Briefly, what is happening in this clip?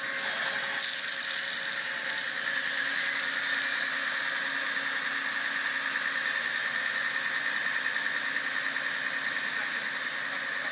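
Volkan aerial ladder fire truck running, its engine under a steady high-pitched whine that holds at one pitch.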